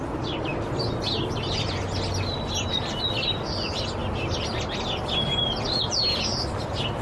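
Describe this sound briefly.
A flock of small birds calling together in a tree: many short, overlapping chirps with a few brief trills mixed in.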